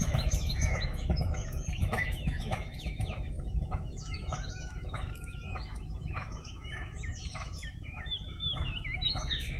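Small birds chirping repeatedly, in short quick calls, over a faint low rumble that eases off over the first few seconds.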